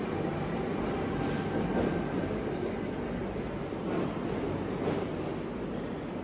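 Tangara double-deck electric train running past in an underground station: a steady rumble of wheels on rail, with a few irregular clicks.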